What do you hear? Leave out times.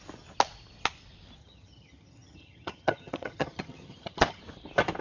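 Scattered clicks and knocks from handling the parts of an inflatable dinghy.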